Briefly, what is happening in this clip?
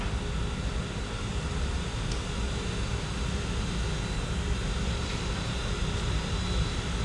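Boyar Schultz H612 Challenger manual surface grinder running steadily: a low rumble with a constant hum from its 1 hp three-phase spindle motor. The table is worked by hand, with a few faint clicks.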